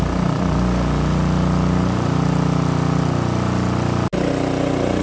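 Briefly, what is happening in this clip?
Small petrol engine driving a large-capacity water pump, running steadily throughout.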